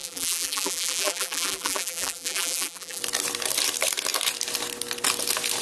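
Foil wrapper of a trading-card pack being torn open and crinkled by hand, a dense, continuous run of crackling rustles.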